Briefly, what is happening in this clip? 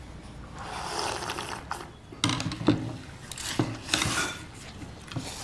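Two people eating bowls of noodle soup: a string of slurps and chewing sounds.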